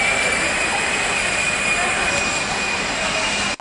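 A steady high-pitched whine over an even mechanical hum and hiss. It cuts off abruptly just before the end.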